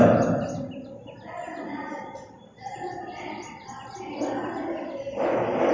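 Chalk writing on a blackboard: faint scratching strokes as words are written, after a spoken word fades out in the first second.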